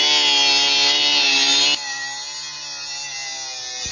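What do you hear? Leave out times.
Ridgid angle grinder with a cut-off wheel, running with a loud steady whine.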